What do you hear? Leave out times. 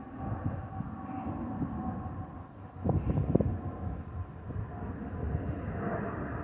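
Jet noise from an Airbus A321neo's Pratt & Whitney PW1100G geared turbofans climbing overhead.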